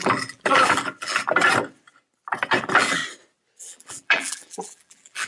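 Metal clanking and rattling in several short bursts, from the swinging arms of a two-post car lift being moved into place under the car.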